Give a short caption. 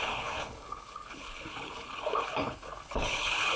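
Cold water running from a kitchen lever tap into a plastic tub in a stainless steel sink.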